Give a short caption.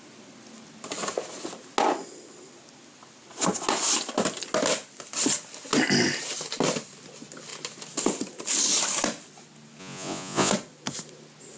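Plastic VHS clamshell cases being picked up, turned over and set down on a wooden floor: irregular clacks and knocks with rustling scrapes in between.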